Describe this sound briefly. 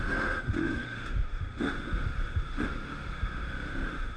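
Dirt bike engine on a motocross track, revving up and falling back again and again as the rider accelerates and shifts, heard from the bike's onboard camera. Clattering knocks mark the bike jolting over the rough dirt.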